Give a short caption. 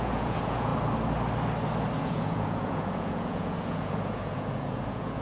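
Steady low background drone under an even, hiss-like wash, with no sudden sounds.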